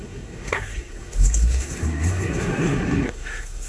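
Low rumble of a heavy truck driving past outside, swelling about a second in and dying away near the end.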